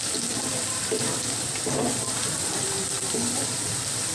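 Chopped onions and green chillies sizzling steadily in hot oil in a non-stick pan, stirred with a wooden spatula.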